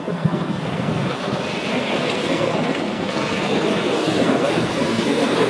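Water jets of a flyboard rushing and spraying onto the sea, with wind buffeting the microphone and a boat engine running underneath.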